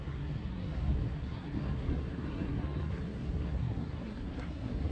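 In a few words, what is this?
bus engine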